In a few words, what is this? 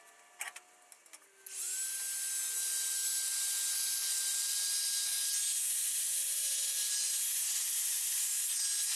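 heat gun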